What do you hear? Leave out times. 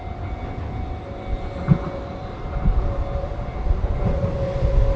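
Chikuho Electric Railway 5000-series low-floor light rail car approaching and pulling into the station: a rumble of wheels on the rails that builds, with clattering knocks over the rail joints and a motor whine that falls in pitch as the car slows. A level-crossing bell rings steadily behind it.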